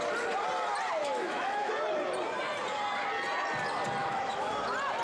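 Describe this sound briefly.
Sounds of a basketball game in a gymnasium: a basketball bouncing on the hardwood floor, with many short squeaks and calls from sneakers, players and spectators overlapping throughout.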